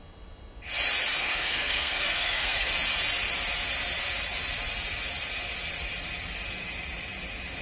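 Compressed air hissing from an EP07 electric locomotive: a loud hiss starts suddenly about half a second in and slowly dies away, over a low rumble.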